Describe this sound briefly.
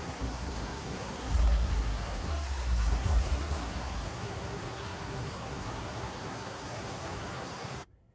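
Snowstorm wind blowing in a steady rush, with gusts buffeting the microphone in low rumbles.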